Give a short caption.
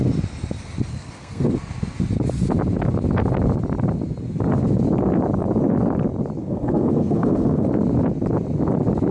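Wind buffeting the microphone: a gusty low rumble that swells and drops unevenly throughout.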